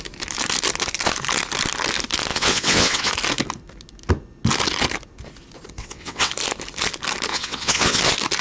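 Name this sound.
card pack wrapper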